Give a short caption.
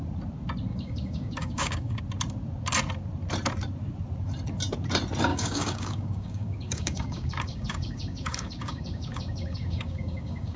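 Parts of an electric tiller being handled and fitted by hand: scattered clicks, knocks and light clatter of plastic and metal pieces and a bag of small hardware, with a few short rustles.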